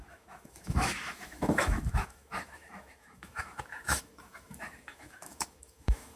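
Dogs play-fighting: panting and mouthing with irregular scuffling bursts, and one sharp knock about two-thirds of the way in, the loudest sound.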